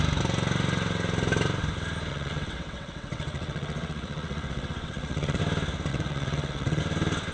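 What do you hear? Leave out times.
Murray riding lawn mower's engine running under load as it drives down a muddy trail.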